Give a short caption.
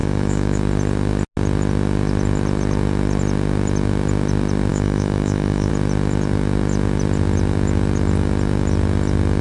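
Steady electrical hum from the nest-box camera's audio, with faint high ticks over it and a few soft knocks.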